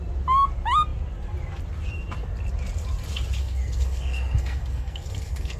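Baby macaque giving two short, high-pitched squeaking calls about half a second in, the second sliding upward in pitch. Fainter chirps follow later.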